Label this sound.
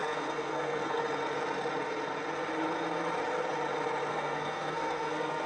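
diesel engine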